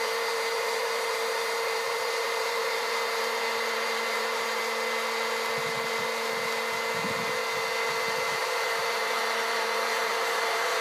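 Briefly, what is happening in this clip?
Hot-air popcorn popper roasting coffee beans: its fan motor runs steadily with a low hum over the rush of air blowing the beans round the chamber.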